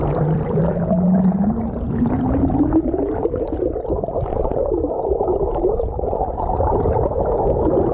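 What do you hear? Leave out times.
Flowing creek water heard with the microphone underwater: after a short open-air rush of stream and wind.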